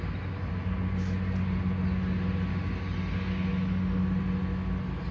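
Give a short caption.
A steady low mechanical hum over a faint hiss, unchanged throughout.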